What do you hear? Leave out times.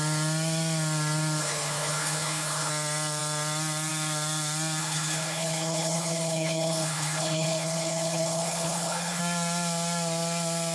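Chainsaw in an Alaskan chainsaw mill running at steady high revs, ripping lengthwise through a cedar log. The engine note holds steady, dipping slightly in pitch now and then as the bar takes the load of the cut.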